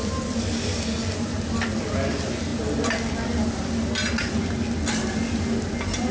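Food sizzling on a steel teppanyaki griddle, with several sharp metal clicks and scrapes of the chef's spatula on the hotplate, the loudest pair a little past the middle.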